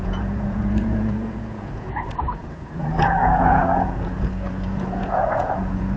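BMW E46 325xi's 2.5-litre straight-six running under load, heard from inside the cabin, its note rising and falling. The tyres squeal twice at the limit of grip, about three seconds in and again near five and a half seconds.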